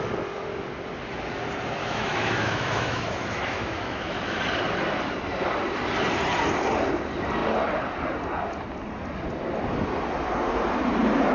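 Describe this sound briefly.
A Boeing 737-800 (BBJ2) jet's twin CFM56-7B turbofan engines at takeoff thrust: loud, continuous jet noise that swells and wavers as the plane rolls down the runway, lifts off and climbs away.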